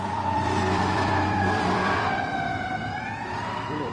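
An emergency-vehicle siren wailing loudly, its pitch sliding slowly down and then back up, over a steady low hum, and growing fainter toward the end.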